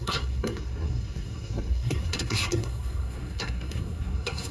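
A few sharp metallic clinks of a steel skimmer against a steel cooking pot and plate as boiled chicken pieces are lifted out of the water, three in quick succession a little past two seconds in, over a low steady rumble.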